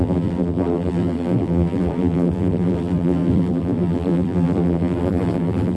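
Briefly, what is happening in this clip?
Steady, loud wind rumble buffeting the microphone, with breaking surf beneath it.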